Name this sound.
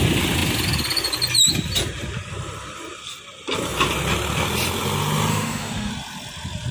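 tractor engine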